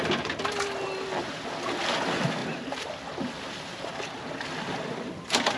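Wind and water noise aboard an open fishing boat, with a brief sharp clatter about five and a half seconds in.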